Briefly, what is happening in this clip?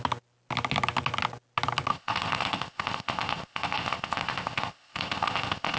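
Mechanical keyboard being typed on.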